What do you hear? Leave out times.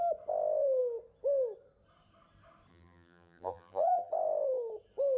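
Spotted dove cooing.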